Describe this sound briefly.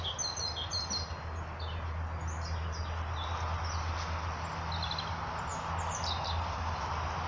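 Small birds chirping.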